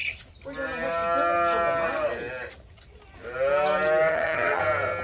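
Calves bawling in two long calls about a second apart, the second louder.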